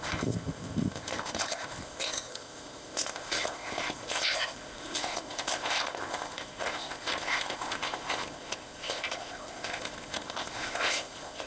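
Perforated metal skimmer clinking and scraping against a metal pot as a large crab is stirred in boiling water, with many irregular clicks and knocks.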